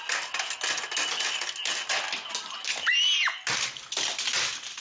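Rapid plastic clicking and clattering from a toy fishing game. About three seconds in comes a short high squeal that rises and falls, followed by loud, harsh noise.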